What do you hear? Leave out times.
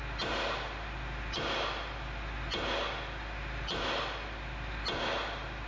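An oxygen lancing rod burning into a stuck steel boom pin, a harsh steady hiss over a low hum.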